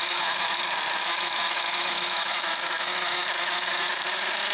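Small nitro engine of a radio-controlled monster truck idling steadily while the truck stands still.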